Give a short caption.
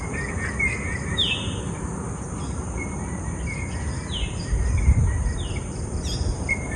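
Dawn chorus outdoors.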